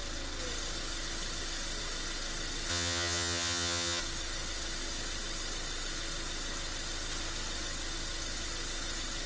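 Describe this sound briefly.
An engine idling steadily, a low even hum that does not change.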